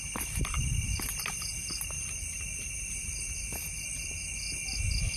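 Chorus of night insects: steady high-pitched trilling at several pitches at once, with a faster pulsing call joining about four and a half seconds in. A few low thumps sound about half a second in and again about five seconds in.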